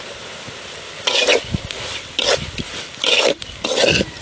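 Small shrimp frying with a steady sizzle in a metal kadai, then a flat spatula stirring and scraping through them in four strokes, starting about a second in.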